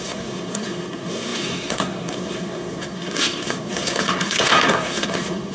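Paper rustling and crackling as a folded instruction leaflet is opened out and handled, loudest about four and a half seconds in, over a faint steady hum.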